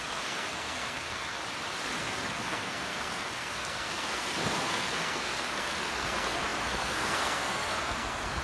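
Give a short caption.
Small waves washing onto a sandy beach.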